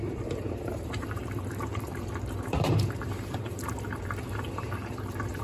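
Seafood stew boiling in a pot, with a steady low hum and light crackling pops of bubbles. About two and a half seconds in, a short loud clunk as the pot's glass lid is lifted off.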